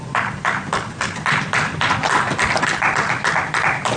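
Audience applauding at the end of a talk: faint, separate hand claps that start a moment in and die away at the end.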